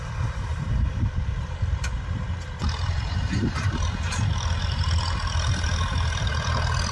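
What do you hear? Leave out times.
Kubota M6040 tractor's diesel engine running steadily under load as it pulls a plough through dry, stony soil.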